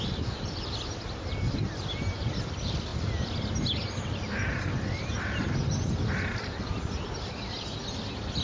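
Wild songbirds chirping and singing, many short high notes throughout, with three short harsh calls from another bird a little past the middle, over a low steady rumble.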